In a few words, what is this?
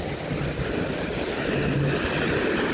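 sea waves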